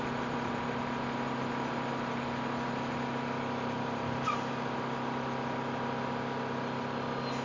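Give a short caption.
R-11 refueling truck's engine running slowly with a steady hum as the truck creeps up a ramp into an aircraft's cargo hold.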